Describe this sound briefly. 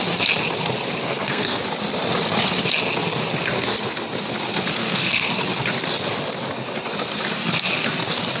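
HO-scale slot cars running on a plastic slot track, their tiny electric motors whirring and the cars rattling along the rails.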